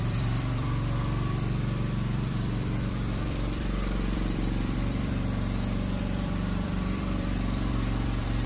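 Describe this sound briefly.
Slanetrac HT1000 tracked mini dumper's engine running steadily as the machine drives along, its pitch dipping and recovering a few times as the load changes.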